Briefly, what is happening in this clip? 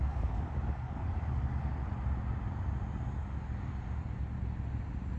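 Continuous road traffic noise, with a fluctuating low rumble of wind on the microphone.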